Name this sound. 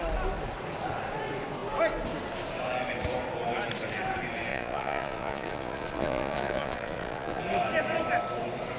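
shouting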